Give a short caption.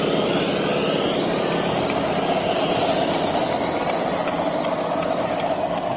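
Electric motor and gear whine of a radio-controlled off-road truck driving.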